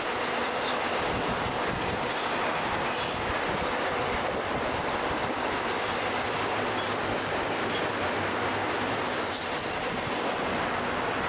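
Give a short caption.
Double-stack intermodal freight cars rolling past: a steady noise of steel wheels on rail.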